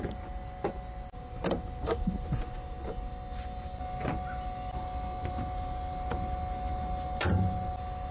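Plastic push-pin trim clips being pried up with a flat screwdriver and pulled out of a plastic trim cover: scattered light clicks and scrapes, with two louder snaps, one about seven and a half seconds in and one near the end.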